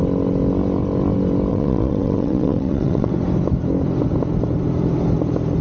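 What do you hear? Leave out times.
Motorcycle engine running while riding along the road, its note shifting a few times with the throttle, over a steady low rush of wind and road noise.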